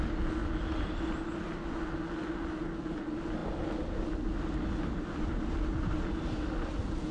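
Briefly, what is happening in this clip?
Wind buffeting the microphone and tyre noise while riding along a paved path, with a steady hum underneath.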